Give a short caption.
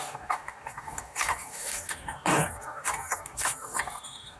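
Plastic RC rock crawler and its remote being handled and put down on a wooden table: irregular clicks, knocks and rattles of plastic.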